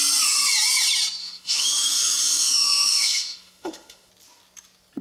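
RC sail winch servo motor whining as it winds the sail control line, its pitch wavering as it runs. It stops about a second in, runs again briefly, and winds down with a falling pitch, followed by a few faint clicks.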